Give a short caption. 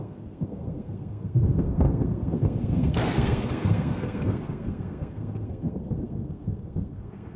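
Thunderstorm with rain.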